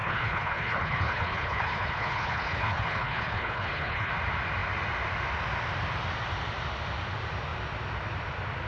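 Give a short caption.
Ryanair Boeing 737 jet engines running at taxi power as the airliner rolls toward the runway.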